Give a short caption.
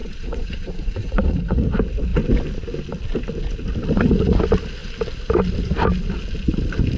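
Underwater water noise: a steady low rush of water past the microphone.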